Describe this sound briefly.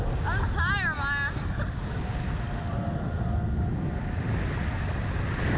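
Wind buffeting the microphone of the camera riding on a Slingshot bungee ride as it flings its riders through the air.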